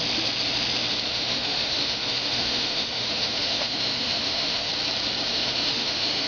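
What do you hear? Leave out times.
Motor-driven kinetic sculpture wheel spinning: a steady mechanical whir with a steady low hum underneath.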